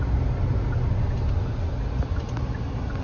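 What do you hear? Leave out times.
Car cabin noise while driving through slow town traffic: a steady low rumble of engine and tyres heard from inside the car.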